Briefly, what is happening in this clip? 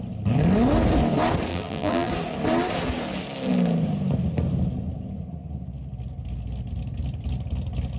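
A 2012 Corvette Grand Sport's cammed LS3 V8 (BTR Stage 3 cam, ported heads, Kooks headers, NPP exhaust) being revved in place.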